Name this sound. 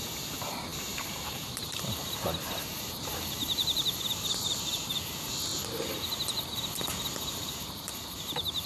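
insects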